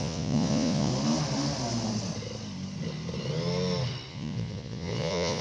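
Enduro dirt bike engine revved hard again and again, its pitch rising and falling in repeated blips, as the bike is forced up a steep muddy slope where it is bogged down and will not climb.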